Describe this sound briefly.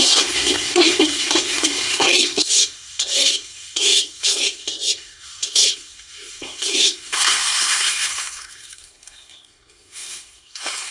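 A spoon or spatula stirring and scraping in a metal pan, with repeated short scrapes and clinks, as masala is dry-roasted.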